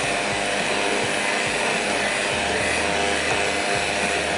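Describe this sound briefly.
Electric hand beater running steadily, its small motor giving an even hum, with a couple of faint ticks.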